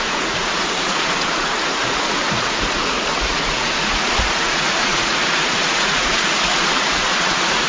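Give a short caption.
River water flowing steadily, a constant hiss of moving water, with a few brief low thumps.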